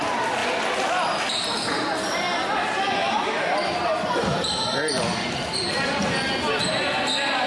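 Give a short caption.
A basketball bouncing on a hardwood gym floor, with many voices of players and spectators calling out over one another, echoing in the gym.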